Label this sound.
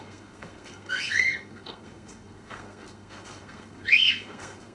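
parrot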